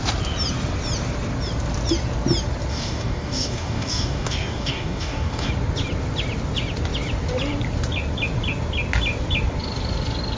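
Small birds chirping: many short, high notes that slide downward, in a quick even run of several notes a second through the middle, over a steady low rumble.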